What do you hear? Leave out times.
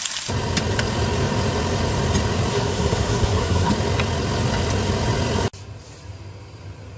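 Almond-crumb-coated chicken balls deep-frying in hot oil, sizzling with scattered pops.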